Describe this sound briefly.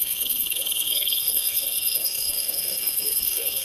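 Night animal calls.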